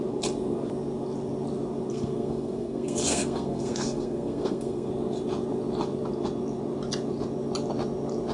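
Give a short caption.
Close-up mouth sounds of a person eating spicy instant noodles.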